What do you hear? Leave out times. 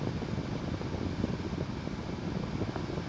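Steady rush and low rumble inside a car's cabin as it drives slowly over a cobblestone street.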